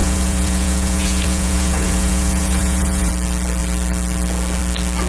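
Steady electrical mains hum in the pulpit microphone system, with its evenly spaced overtones, and a faint click about four and a half seconds in.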